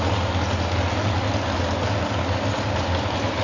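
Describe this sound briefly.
Modified pulling tractor engines idling with a loud, steady low drone and a wash of noise.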